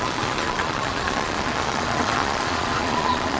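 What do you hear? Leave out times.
Heavy diesel earthmoving machines running: a wheel dozer working a rock fill.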